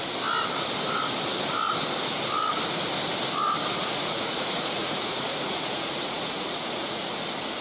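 Steady wind noise, with a bird giving five short calls in the first four seconds.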